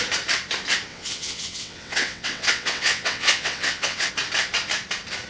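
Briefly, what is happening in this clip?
Hand-twisted pepper mill grinding black peppercorns.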